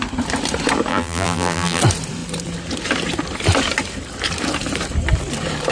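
Irregular scattered clicks and small pops, about two a second, with a few louder dull knocks.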